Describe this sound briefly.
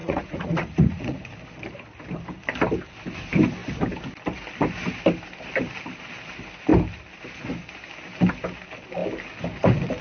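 Waves slapping against the hull of a small open fishing boat at sea.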